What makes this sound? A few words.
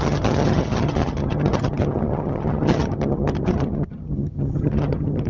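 wind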